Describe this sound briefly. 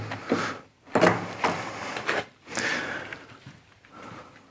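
Handling noise of clay brick slips: knocks and clunks as the pieces are picked up and moved, with clothing rustle on a clip-on microphone.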